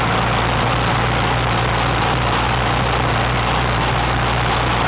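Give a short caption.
Single-cylinder four-stroke engine of an MT-series military trail motorcycle running steadily under way.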